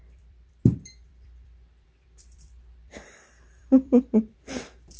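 A single soft thump about a second in, then a quick run of three short voice sounds and one more near the end.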